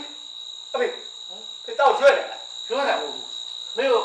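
Men's Burmese dialogue in short phrases with pauses between them, over a steady high-pitched whine that runs unbroken underneath.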